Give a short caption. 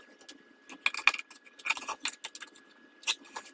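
3D-printed plastic gears and a steel shaft clicking and clattering in irregular bursts as they are slid together and fitted into a 3D-printed gearbox housing.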